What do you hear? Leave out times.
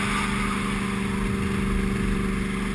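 Sport motorcycle engine running steadily under load on a climb, with wind rushing over the microphone.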